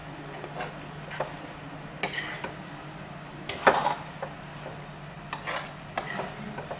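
A slotted steel spatula scraping and knocking against a metal kadhai (wok) as cooked noodles are tossed, in scattered clicks and scrapes with one louder clank about four seconds in, over a steady low hum.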